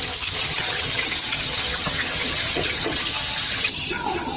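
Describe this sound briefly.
Slices of pork frying in a nonstick pan: a steady sizzle with fine crackling pops.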